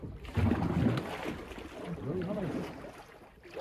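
Shallow water sloshing and splashing around a loaded canoe as it is pushed off from the shore and paddled away, with a few indistinct voices in between.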